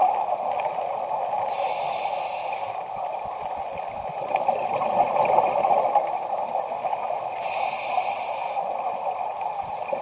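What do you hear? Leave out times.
Scuba regulator breathing underwater.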